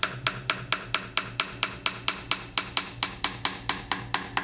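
Small tap hammer tapping steadily, about four taps a second, along the carbon-fiber skin of a composite helicopter main rotor blade test specimen in a tap-test inspection for delamination. Over the inboard corner of the weight pocket the solid tone turns into a flatter, buzzing sound, the sign of a delamination under the skin.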